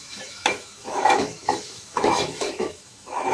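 A spatula stirring thick onion-tomato masala in an aluminium pot, mixing in spice powders. There are three rasping scrapes against the pot about a second apart, with a few light knocks of the spatula on the metal.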